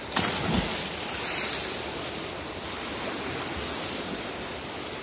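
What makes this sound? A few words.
diving splash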